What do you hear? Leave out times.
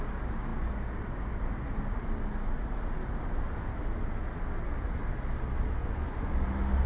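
Steady city road traffic.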